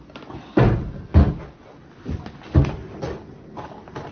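Cast-iron washing-machine bearing holder (spider) being turned over and set down on a wooden board: a few dull thumps, the loudest about one and a half seconds in.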